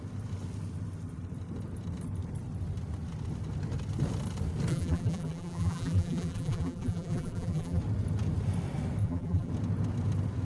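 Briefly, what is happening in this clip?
Car driving on an unpaved dirt road, heard from inside the cabin.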